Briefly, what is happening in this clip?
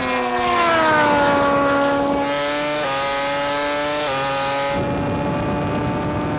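Red Bull KTM MotoGP bike's 1,000cc V4 engine running at high speed under full throttle.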